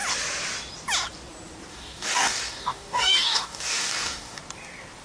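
A cat giving several short, high meows that fall in pitch, with one longer call about halfway through that wavers up and down.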